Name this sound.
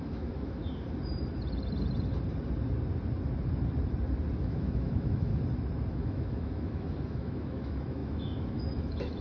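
outdoor ambience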